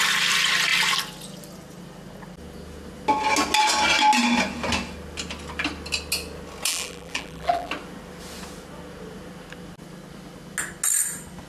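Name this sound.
pressure cooker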